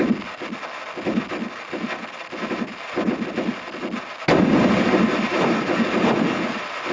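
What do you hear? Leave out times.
Earthquake recordings from California sped up into audible sound.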